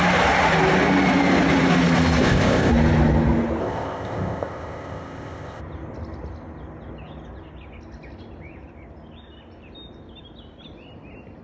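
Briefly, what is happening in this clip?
A car passes close by.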